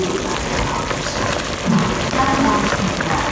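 Broth of shredded carrot and seaweed simmering in a frying pan: a steady hiss with scattered small pops of bursting bubbles.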